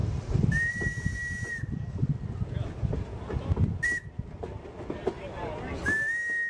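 Steam locomotive whistle blowing several times: a blast of about a second, a short toot, then a longer blast of about two seconds near the end, over the low rumble of the train rolling along the track.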